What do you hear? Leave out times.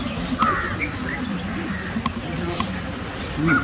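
Outdoor garden ambience: short bird chirps and calls over a steady high insect buzz, with faint voices talking in the background.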